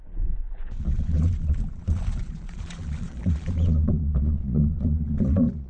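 A hooked largemouth bass thrashing and splashing at the water's surface beside a kayak during the fight, in repeated irregular splashes over a low rumble.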